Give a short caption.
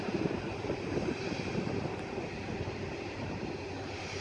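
Airbus A330's twin jet engines running at taxi power as the airliner taxis toward the runway: a steady whine over a broad rush of engine noise.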